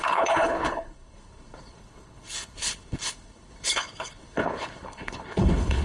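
Light clinks and knocks of small hard objects, busiest in the first second, then a dull thump about five and a half seconds in.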